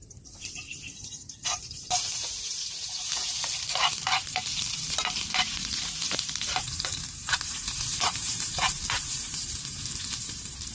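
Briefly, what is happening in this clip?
Food frying in a metal pan over a wood fire: a steady sizzle with a spoon clicking and scraping against the pan.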